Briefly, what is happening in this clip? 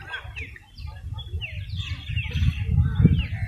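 Birds chirping and calling over open wetland.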